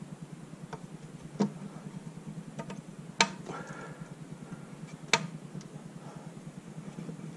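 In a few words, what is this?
intake manifold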